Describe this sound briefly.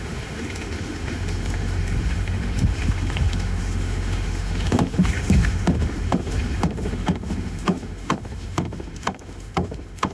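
Water pouring from pipe outlets into a galvanized metal trough, a steady rush and splash.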